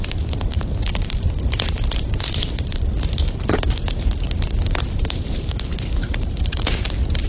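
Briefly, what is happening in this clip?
Hand soldering on a circuit board: faint irregular clicks and crackles of the iron tip and solder wire working the pads, over a low rumble and a thin steady high whine.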